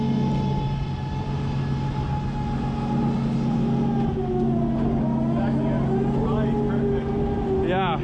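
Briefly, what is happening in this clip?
A fishing trawler's engine and deck machinery hum steadily on deck.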